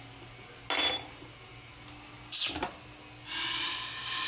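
Metal parts and tools clinking during disassembly of a quarter midget racing shock absorber: two sharp metallic clinks, about a second and two and a half seconds in, the first the louder. A steady hiss follows for over a second near the end.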